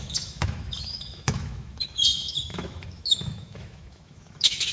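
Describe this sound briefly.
Basketball bouncing on a hardwood gym floor during play, a series of sharp knocks, with high sneaker squeaks as players cut and stop.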